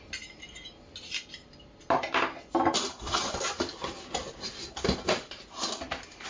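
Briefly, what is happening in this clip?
Stainless steel camping kettle being unpacked by hand: its lid, a gas burner and the thin metal plates of a folding pot stand are lifted out.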